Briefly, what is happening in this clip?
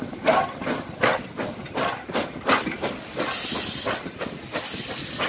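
Soviet steam locomotive starting a train: a steady hiss of steam venting low by the cylinders.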